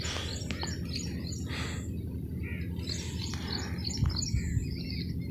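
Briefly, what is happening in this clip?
Small birds chirping in many short, scattered calls over a faint, steady low hum.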